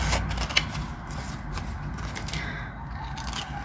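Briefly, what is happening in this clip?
Scissors snipping diagonal corners off a card box base taped with double-sided tape: quiet, with a few sharp, scattered snips.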